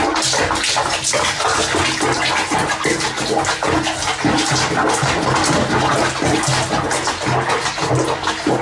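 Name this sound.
bath water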